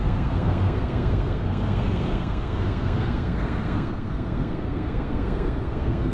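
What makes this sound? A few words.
traffic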